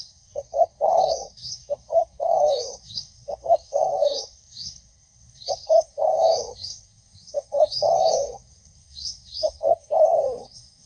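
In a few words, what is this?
dove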